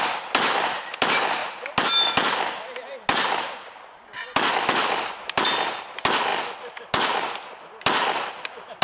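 A string of about fifteen gunshots, roughly two a second with a short pause near the middle, as steel targets are shot down, with faint metallic rings of hits on steel after some of the shots.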